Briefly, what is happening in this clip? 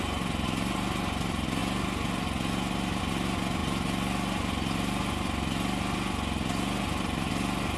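Predator 8750 inverter generator's single-cylinder gasoline engine running at a steady speed, running on the fuel left in its carburetor as the carburetor empties.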